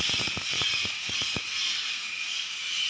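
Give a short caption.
Wire-feed (MIG) welding arc crackling on a steel frame.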